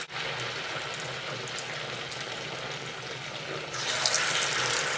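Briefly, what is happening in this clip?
Batter-coated samosa pinwheels sizzling as they deep-fry in moderately hot oil in a wok-style pan.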